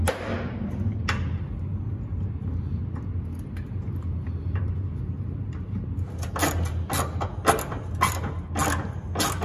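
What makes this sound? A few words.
ratchet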